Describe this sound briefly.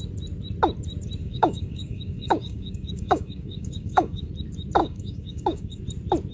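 Watercock calling.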